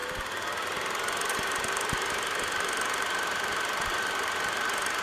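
A steady mechanical whirr and rattle that swells over the first second, with a thin steady tone above it and a few scattered sharp clicks.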